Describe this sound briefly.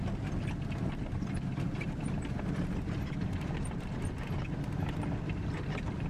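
Steady engine and road noise heard inside a vehicle's cabin as it drives along a rough dirt road, with a constant low hum and many small rattles and knocks throughout.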